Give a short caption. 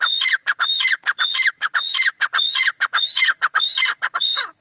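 Grey francolin (teetar) calling.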